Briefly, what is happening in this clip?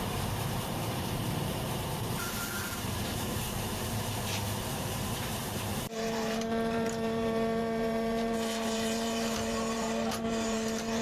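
Woodworking machines cutting wood for cue sticks: first a motor-driven cutter running with a steady whine as a wooden strip is fed through.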